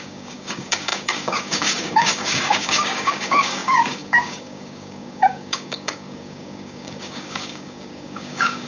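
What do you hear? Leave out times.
Springer spaniel puppy whimpering and yipping in short, high-pitched cries that come in bursts with a quiet stretch in between.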